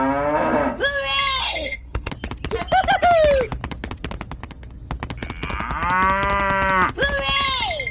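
Cow mooing several times, calls that rise and fall in pitch, with a fast run of clicks in the middle.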